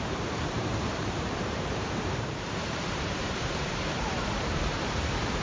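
Steady rush of a small mountain waterfall pouring down rocks, swollen into a torrent by heavy rain.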